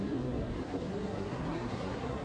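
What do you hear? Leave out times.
Ocean surf breaking and washing up over the sand in a steady wash, with wind noise on the microphone.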